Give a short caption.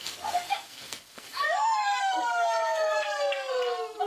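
Plastic gift wrapping rustling and crackling as a large present is pulled open, amid excited voices.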